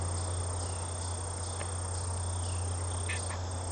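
Crickets and other insects chirping, with a steady high trill and faint evenly repeating high ticks, over a constant low hum.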